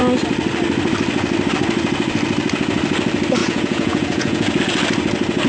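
A small engine running steadily nearby with an even, fast chug of about ten beats a second; a child's voice trails off right at the start.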